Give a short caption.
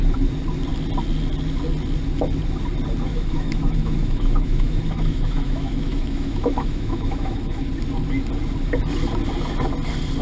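Boat's outboard motor running steadily at low speed, a low even hum.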